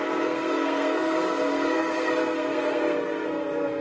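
Narrow-gauge steam locomotive's whistle blowing one long, steady multi-note chord.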